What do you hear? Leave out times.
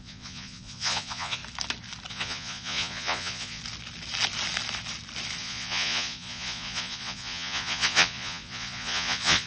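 Plastic zip-lock bag and bubble wrap crinkling under the hands as a watch is unwrapped.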